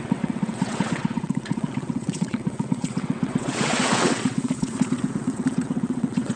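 A boat's engine chugging steadily offshore, a fast even low beat. About three and a half seconds in, a wash of water swells up and fades over it.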